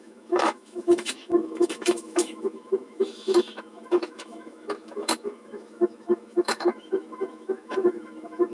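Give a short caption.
Floor jack hydraulic cylinder and ram handled by hand over a plastic oil drain pan: irregular light clicks, taps and scrapes of metal parts.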